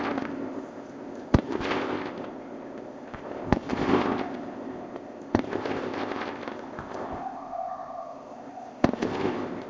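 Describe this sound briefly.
Aerial firework shells bursting.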